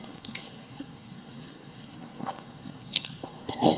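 Close-miked chewing of a mouthful of food, with soft, sparse wet mouth clicks. Near the end come louder, denser sounds as she drinks from a glass.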